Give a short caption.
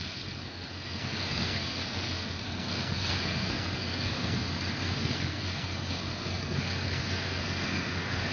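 Steady rush of water and wind against the microphone from a moving fishing boat, over a low steady engine hum.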